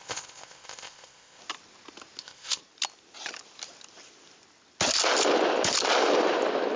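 Light clicks and knocks of a Fabarm Martial 12-gauge pump shotgun with a 12.5-inch barrel being handled. About four and a half seconds in it fires: a loud shot with a long echoing tail, and a second sharp report under a second later, then the sound cuts off suddenly.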